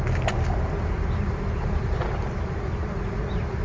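Swarm of bees buzzing steadily around a freshly cut piece of wild honeycomb, with a few faint clicks about half a second in.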